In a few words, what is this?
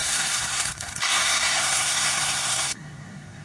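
frying pan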